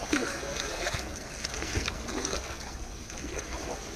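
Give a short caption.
River water flowing past the bank, a steady rushing sound.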